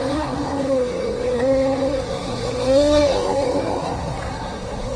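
Radio-controlled aerobatic model plane's motor and propeller buzzing steadily as the plane hangs nose-up in a hover. The pitch steps up a little about halfway through and drops back near the end.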